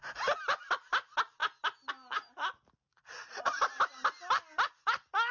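A person laughing in quick, repeated bursts, about five a second, in two bouts with a short break around three seconds in.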